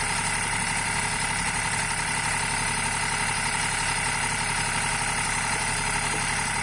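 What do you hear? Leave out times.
Eicher 485 tractor's diesel engine running steadily at an even speed, powering the hydraulics of a tractor-mounted backhoe while it digs.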